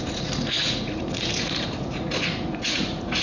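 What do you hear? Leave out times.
Mouth sounds of eating boiled crawfish: several short biting and sucking noises at the shell.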